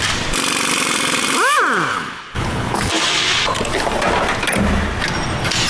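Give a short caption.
Workshop tool and metal clatter: bolts and tools clicking and clanking on a steel workbench.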